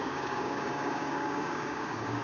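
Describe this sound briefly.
Handheld immersion blender running in a pot of soup, puréeing boiled daikon radish in milk.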